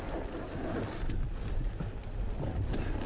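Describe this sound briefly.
Wind rushing over an action camera's microphone while skiing down packed snow, with the skis hissing and scraping over the snow.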